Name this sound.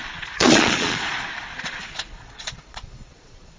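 rifle shot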